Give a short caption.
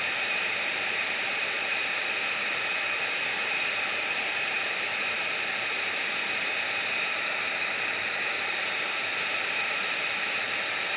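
F-35B's Pratt & Whitney F135 jet engine running at idle, a steady high whine over a constant rush of air.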